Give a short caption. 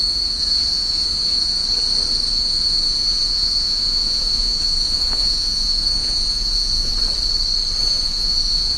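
Crickets giving one continuous high-pitched trill in the evening, over the steady tread of footsteps on a village path.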